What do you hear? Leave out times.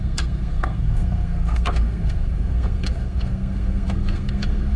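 Hands and a small tool working at the back of a car's tail light unit from inside the trunk, while the old, cracked tail light is being taken out. Scattered clicks, knocks and light metallic clinks.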